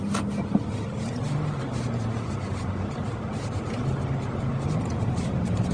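Car engine heard from inside the cabin, running with a steady low hum that climbs in pitch over the last couple of seconds as the car speeds up. A couple of light clicks come about half a second in.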